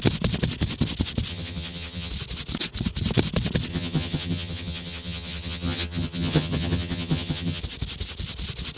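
Paintbrush rubbing and scratching on paper in quick, repeated strokes.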